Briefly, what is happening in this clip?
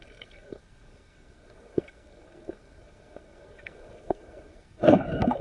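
Water heard through a camera held just under the surface while snorkeling.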